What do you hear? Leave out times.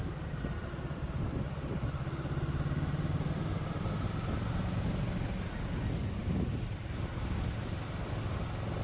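Motorcycle engine running steadily at road speed, its pitch gliding up and down a little as the throttle changes, under wind rushing over the microphone.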